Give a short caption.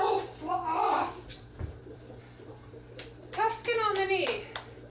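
A woman's wordless vocalizing.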